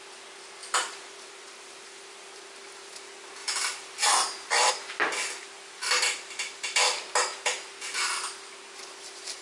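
Ceramic painting dishes clinking as a brush and bowls are handled: two single knocks, then a busier run of clinks and clatter from about three and a half seconds in.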